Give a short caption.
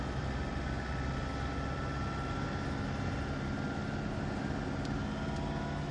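A vehicle driving: a steady engine and road rumble with slowly drifting pitch.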